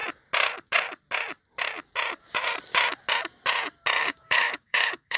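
Young crow's harsh begging calls, repeated about three times a second, with its red-lined beak gaping wide for food.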